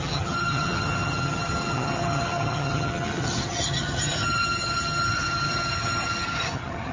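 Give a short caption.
Articulated electric trams running on rails.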